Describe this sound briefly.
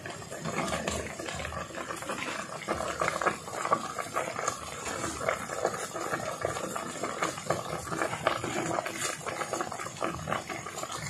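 Pot of sinigang broth with water spinach boiling uncovered on the stove, with a steady crackle of small bubbles popping.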